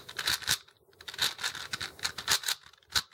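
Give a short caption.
A 4x4 Rubik's Cube being turned quickly by hand: rapid, irregular clicks and clacks of the plastic layers turning.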